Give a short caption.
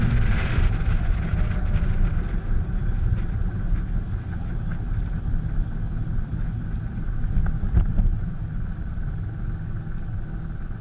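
Mazda RX-7's rotary engine running as the car drives, its pitch rising and falling a few times as it speeds up and slows.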